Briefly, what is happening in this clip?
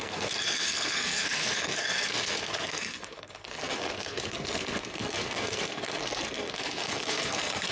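A plastic bag of dry penne pasta crinkling and rustling continuously as it is handled and opened.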